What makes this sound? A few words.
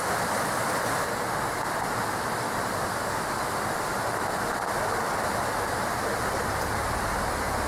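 river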